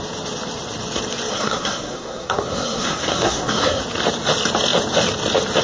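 Blue paper shop towel wiped over the Windex-sprayed faceplate and dial glass of a Nikko NR-515 receiver: faint rubbing, a sharp click about two seconds in, then a run of light squeaks and ticks as the towel drags across the surface.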